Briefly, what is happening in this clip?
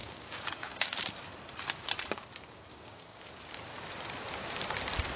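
Campfire of wet beech sticks crackling.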